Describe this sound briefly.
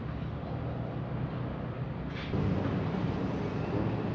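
Construction-site noise.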